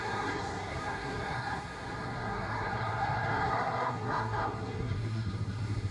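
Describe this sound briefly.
A model diesel freight train.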